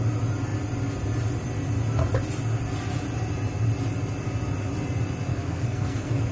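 A steady low machine hum, with a few faint light knocks about two seconds in.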